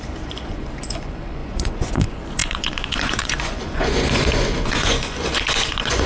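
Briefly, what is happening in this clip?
Computer keyboard keys clicking.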